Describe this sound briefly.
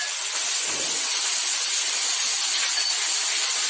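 Raw papaya pieces going into a kadai of hot mustard oil with frying yam and potatoes.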